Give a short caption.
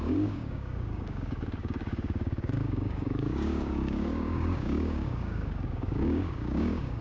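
Single-cylinder four-stroke engine of a Honda CRF450RX dirt bike heard close from the rider's seat, revving up and down as it rides, with a few brief dips as the throttle closes.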